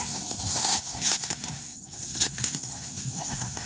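Dry grass rustling and crackling as it is handled and gathered by hand into a bundle, loudest about a second in.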